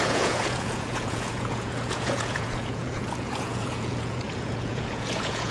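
Steady rush of turbulent water in the dam's outflow, with a constant low hum underneath; briefly louder at the start.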